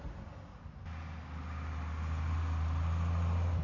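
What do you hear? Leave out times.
Mercedes-Benz Unimog U1550L's six-cylinder turbodiesel engine pulling away and accelerating. Its note climbs and drops back several times as it shifts up through the gears, with a rising whine during the pulls.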